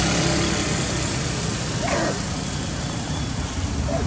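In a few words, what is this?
vehicle engine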